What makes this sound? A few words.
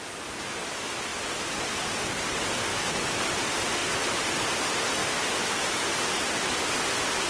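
creek rapids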